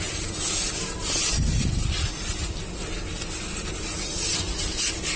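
Hands rubbing and peeling apart thin, oiled, lightly cooked homemade spring roll pastry sheets: a soft papery rustling that swells a few times, with a dull low bump about one and a half seconds in.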